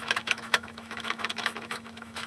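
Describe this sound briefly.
Phillips screwdriver driving screws into a tumble dryer's plastic water container housing: a run of light, irregular clicks and ticks from the bit and the turning screws.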